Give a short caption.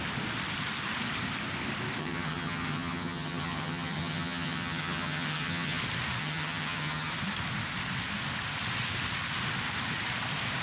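Steady rushing hiss of a pond fountain's water spray, even throughout with no breaks.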